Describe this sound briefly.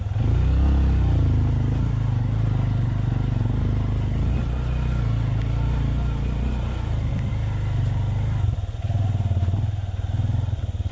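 Honda CRF150L's single-cylinder four-stroke engine running under load on a rough, rocky trail.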